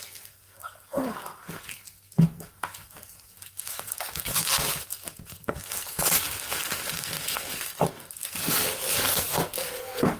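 Packaging wrapping crinkling and tearing as a long cardboard kit box is unwrapped and handled, with a sharp knock a little under two and a half seconds in and a louder one near the end.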